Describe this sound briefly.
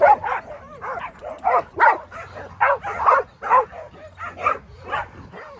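A large pack of dogs barking and yipping together, the barks overlapping almost without a break.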